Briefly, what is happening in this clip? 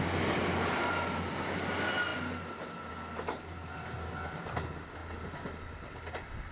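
Two-car KiHa 11 diesel railcar set passing close by and pulling away.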